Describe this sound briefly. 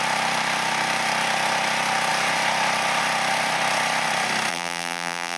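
A log splitter's oversized 420cc, 15 HP gasoline engine running steadily, driving a 28 GPM two-stage hydraulic pump while a log is pushed onto the wedge.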